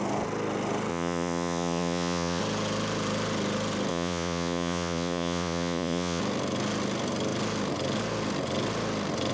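Tecumseh engine of an MTD push lawnmower running steadily, breathing through only a thin piece of foam in the air filter housing.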